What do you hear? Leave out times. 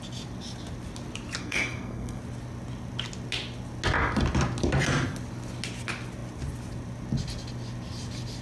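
Fat Sharpie marker scratching across tracing paper in short shading strokes.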